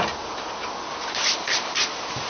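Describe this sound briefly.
Sawn wooden boards knocking and clattering as they are handled and stacked: a scattering of separate knocks.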